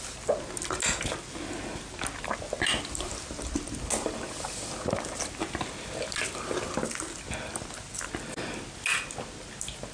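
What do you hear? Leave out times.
Close-miked chewing and wet mouth sounds of two people eating fufu with okra soup and fried fish by hand.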